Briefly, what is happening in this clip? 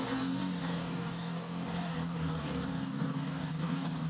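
Ferrari Challenge race cars' V8 engines running at a low, steady idle as the cars roll slowly past.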